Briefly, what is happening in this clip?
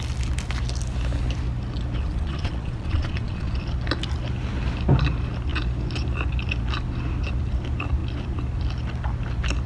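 A person chewing a mouthful of pepperoni pizza, faint and close, with small crunches of the crust scattered throughout.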